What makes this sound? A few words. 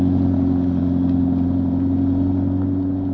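car engine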